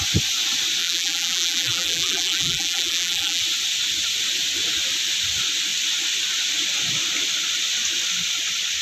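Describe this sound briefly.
Water pouring from the two spouts of a stone wall fountain into its pool: a steady, even splashing hiss.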